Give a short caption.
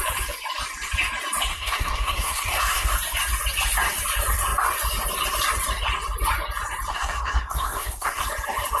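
Buttermilk-battered chicken frying in a lidded electric deep fryer: the hot oil bubbling and sizzling steadily with fine crackles.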